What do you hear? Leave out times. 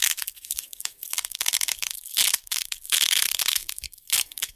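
Wide hook-and-loop (Velcro) tape being peeled apart by hand in repeated crackling tears, the hooks ripping free of the loops.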